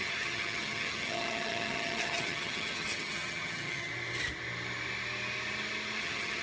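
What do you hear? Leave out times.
Centrifugal juicer running.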